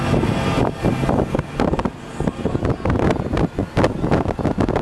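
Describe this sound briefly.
Road and engine noise of a moving car, with wind buffeting the microphone in irregular gusts.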